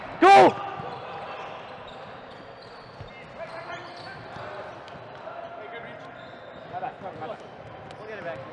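A short, very loud yell right into a player's body mic about half a second in, then the echoing sound of an indoor volleyball game: players' voices and calls, and scattered thuds of the ball being played.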